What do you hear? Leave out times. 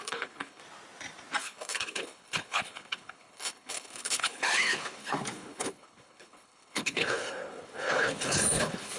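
Sheet metal being worked by hand: a thin sheet bent, cut with tin snips and clamped in a bench vise. It gives a long run of irregular metallic clinks, snips and knocks.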